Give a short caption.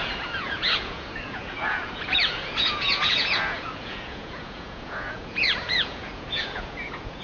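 Birds chirping and calling, with many short overlapping calls that come and go in clusters.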